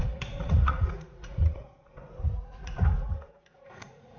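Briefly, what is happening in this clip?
3D-printed plastic wheel rims and parts of a model truck chassis being handled and set down on a cutting mat.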